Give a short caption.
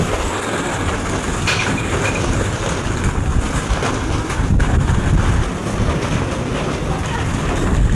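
Strong storm wind gusting and buffeting the phone's microphone.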